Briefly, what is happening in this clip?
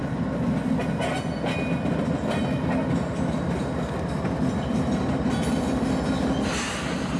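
Two GE ES44AC diesel-electric locomotives pulling a train past at close range, their V12 engines running with a steady low drone that grows louder as they come alongside.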